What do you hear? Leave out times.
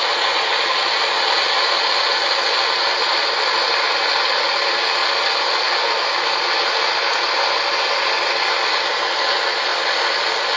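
Handheld GoSystem gas blowtorch burning with a steady hiss as it heats an aluminium joint for brazing.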